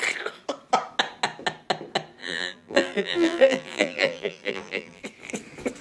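Stifled laughter from a person: quick, breathy, clicky bursts, about four or five a second, with a couple of longer hissing breaths.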